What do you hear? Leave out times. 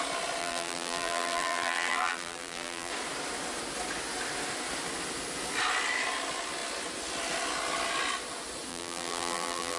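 4-axis CNC foam router at work: the spindle runs with a steady high whine while the bit cuts EPS foam on the rotary axis.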